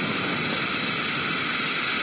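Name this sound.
hiss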